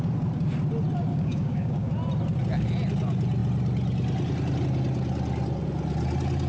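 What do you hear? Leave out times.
Motor vehicle engine running close by in street traffic.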